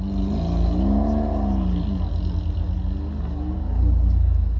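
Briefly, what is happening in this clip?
A car's engine idling close by with a deep rumble.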